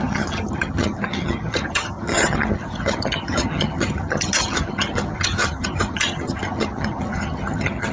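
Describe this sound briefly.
A person eating thick spicy noodles close to the microphone: wet chewing and small mouth clicks throughout, broken by several loud slurps as strands of noodle are sucked in.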